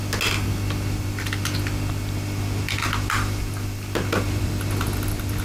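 A few faint, scattered plastic clicks and snaps as a Logitech Anywhere MX wireless mouse is handled and its battery cover is pressed back into place.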